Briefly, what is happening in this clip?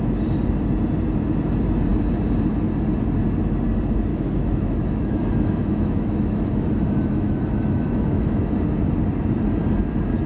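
Steady cabin noise of an Airbus A320 in flight on approach: the jet engines and the rush of air over the fuselage, heard from a window seat beside the wing, deep and even, with a faint steady high whine above it.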